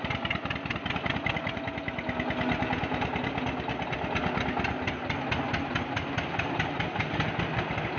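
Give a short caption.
Tractor diesel engines running with a fast, even chugging as one tractor tows another that is stuck in mud on a chain.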